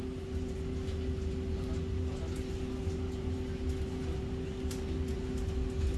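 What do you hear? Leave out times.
Tram running along its street track, heard on board: a steady low rumble with a constant electric hum.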